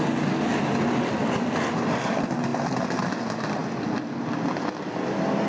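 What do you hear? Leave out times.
A field of super street dirt-track race cars running hard around the oval, several engines at once, their pitch rising and falling as the cars pass.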